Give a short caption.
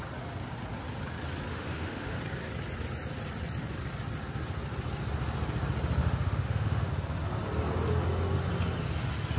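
Night-time city street ambience.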